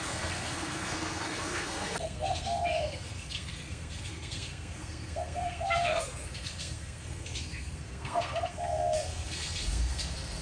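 A dove cooing three times, each a short two-part coo about three seconds apart, with small birds chirping faintly. A steady hiss stops abruptly about one and a half seconds in.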